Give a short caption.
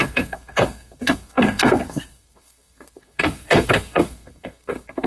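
Plastic projection-lamp module being pushed and worked into its housing in the TV.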